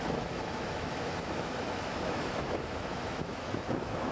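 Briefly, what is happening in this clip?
Steady engine and road noise from a vehicle driving slowly along a street, an even rumble with no distinct events.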